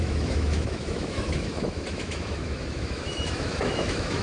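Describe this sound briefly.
A coach's engine running at low revs as it rolls slowly over a ferry's steel loading ramp.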